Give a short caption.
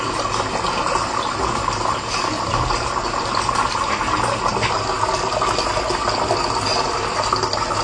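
Steady stream of water falling from a small cement fountain spout into a clay pot, trickling and splashing without a break.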